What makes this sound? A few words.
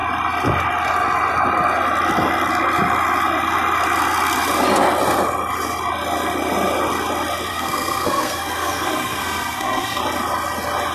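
disc mower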